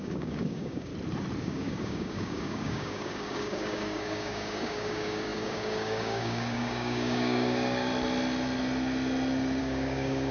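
Yamaha 40 two-stroke outboard motor on a motorboat running at speed as the boat passes and heads away. The motor's tone comes through clearly about two and a half seconds in, its pitch sliding as it goes by, and it is loudest a little past the middle. Wind buffets the microphone at the start.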